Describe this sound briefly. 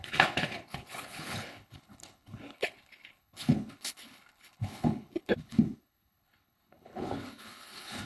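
Wallpaper being handled and trimmed along a skirting board with a utility knife guided by a plastic spatula: a series of short paper rustles and scrapes with a few light clicks.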